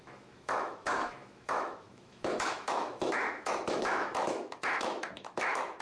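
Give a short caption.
A slow clap by a small group of men.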